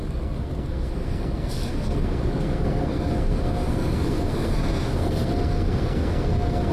Sound effects > Vehicles
A binaural recording of a car wash. Recorded with the sound professionals miniature binaural microphones and Zoom H2E
3d, binaural, car, carwash